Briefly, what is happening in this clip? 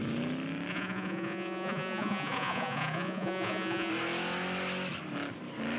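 Car engine revving up and down again and again during a tyre burnout, with the rear tyres screeching as they spin on the asphalt.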